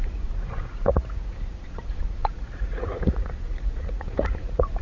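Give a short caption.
Muffled sound picked up by an underwater camera as a spearfisher moves through the water: a steady low rumble of water movement with gurgling, broken by many irregular knocks and clicks.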